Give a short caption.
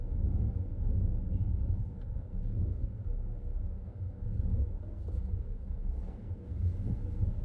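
Wind buffeting the microphone in an irregular low rumble that swells and falls, over a steady low hum of the ship's machinery.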